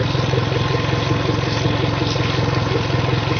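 Suzuki four-stroke outboard idling steadily out of the water on a flushing hose hookup, with water being run through its crudded-up cooling jacket.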